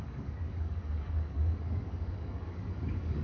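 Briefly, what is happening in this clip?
Electric city tram running along the street: a steady low rumble.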